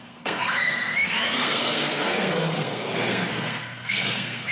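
Electric radio-controlled monster truck's motor and drivetrain whining as it accelerates hard. The sound starts suddenly about half a second in, rises quickly in pitch, and comes back in several rising bursts as the throttle is blipped.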